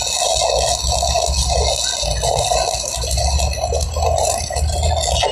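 Stick (arc) welding on a steel column base: the electrode arc crackles and sizzles steadily, then cuts off suddenly near the end as the arc is broken.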